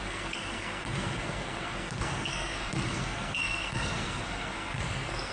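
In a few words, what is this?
basketball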